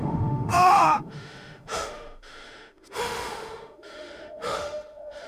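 A short squeaky cry about half a second in, then a voice gasping: separate breathy gasps about every second and a half.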